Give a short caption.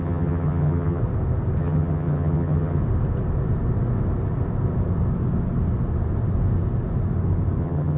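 Steady, loud low rumble of a moving road vehicle, unbroken throughout.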